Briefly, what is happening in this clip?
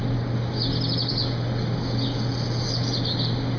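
Tobacco pipe being puffed.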